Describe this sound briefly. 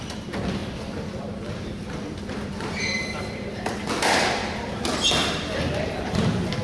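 Squash rally.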